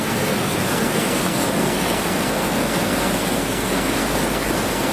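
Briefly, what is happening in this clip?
Grain dryer running under test after its broken drive chain was repaired: a loud, steady machinery noise that holds unchanged throughout.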